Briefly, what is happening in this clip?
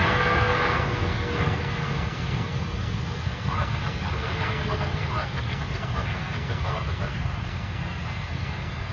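Jet airliner's engines passing, with a steady whine whose pitch slowly falls.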